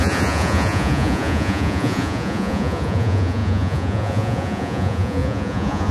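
Busy city street ambience: steady traffic noise with a low engine hum from passing vehicles.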